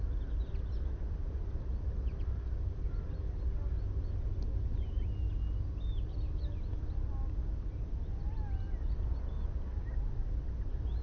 urchins wood, ryedale district ... - horses and hounds ...
horses and hounds ... parabolic ... bird calls ... pied wagtail ... linnet ... crow ... red-legged partridge ...
England, UK, 30 September